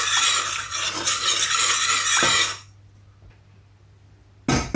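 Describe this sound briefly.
Dishes and cooking utensils clinking and knocking.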